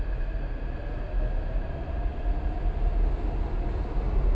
Qiyan Station, Taipei City - Platform
in the Platform, Sony PCM D50 + Soundman OKM II